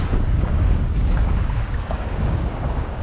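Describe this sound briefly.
Wind buffeting the microphone with a heavy low rumble, over waves washing on the shore.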